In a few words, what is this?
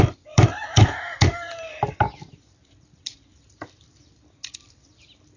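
rooster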